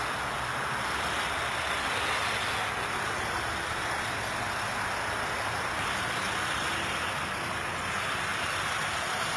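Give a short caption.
Steady freeway traffic noise.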